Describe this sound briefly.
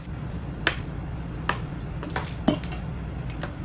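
A spoon knocking and clinking against a glass jug as sauce ingredients are spooned in, with scattered single clicks.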